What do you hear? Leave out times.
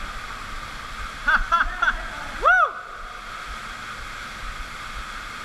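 Steady rush of an underground waterfall pouring into a cave pool.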